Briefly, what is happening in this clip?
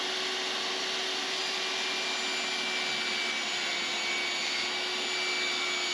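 Portable jobsite table saw running steadily while it rips a long MDF board lengthwise: a steady motor whine with the hiss of the blade cutting through the board.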